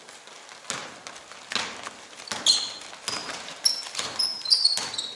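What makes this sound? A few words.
basketball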